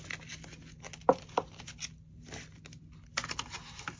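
Paper banknotes rustling and flicking as they are counted by hand, with two sharp snaps about one and a half seconds in and a quicker run of rustling near the end.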